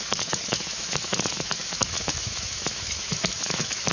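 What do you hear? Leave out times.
Heavy rain falling steadily on forest foliage, a dense patter of countless small drop impacts.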